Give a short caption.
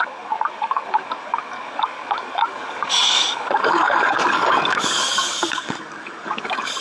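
Scuba diver breathing through a regulator underwater: breaths come as hissing swells, each exhalation bubbling out, about five in all with crackling bubble pops between them.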